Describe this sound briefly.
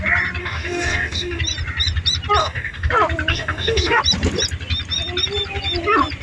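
Grey francolin (teetar) chicks calling: a fast run of short, high peeps mixed with lower drawn-out calls and quick falling notes.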